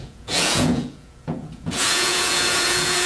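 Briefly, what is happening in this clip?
Cordless drill with a 7/16-inch bit boring a hole through a black plastic TV enclosure.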